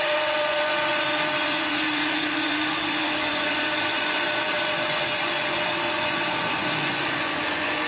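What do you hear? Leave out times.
WS-L1516S CNC wood lathe running: its cutter spindle motors whine steadily while the cutters rasp spiral grooves into turning wooden balusters.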